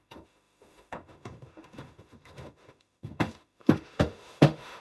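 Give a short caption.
A large foam tile backer board being handled and set against the wall framing.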